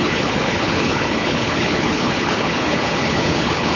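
Steady machine noise with a faint high whine: an automatic candle-making machine running, its drive motor turning and a large fan blowing over the wax tank.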